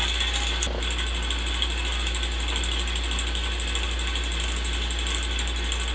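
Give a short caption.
Old film projector running: a steady mechanical clatter of the film transport over a constant low hum.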